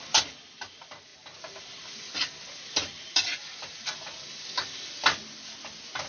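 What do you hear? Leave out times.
Chopped cabbage sizzling as it is stir-fried in a pan.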